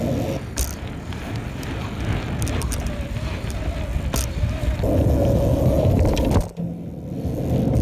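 Small scooter wheels rolling over rough asphalt, a steady low rumble and rattle. Several sharp knocks from the scooter break through it, the two loudest a little past the middle, as tricks are tried.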